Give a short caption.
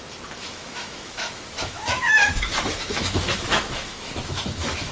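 A small dog and a cat play-fighting on carpet: soft scuffling and light knocks.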